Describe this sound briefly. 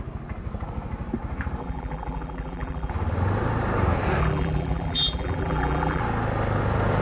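Motorcycle engine idling with a steady fine pulse.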